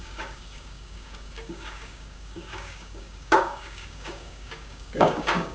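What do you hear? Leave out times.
Light handling sounds over faint room tone.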